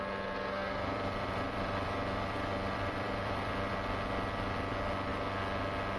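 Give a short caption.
Ex-Cell-O Model 602 vertical milling machine running, its spindle turning a large milling cutter that takes a cut across the top of a metal block: a steady machine hum with several steady tones.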